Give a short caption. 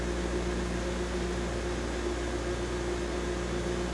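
Steady electrical hum with a constant hiss and nothing else: the recording's own background noise in a quiet room.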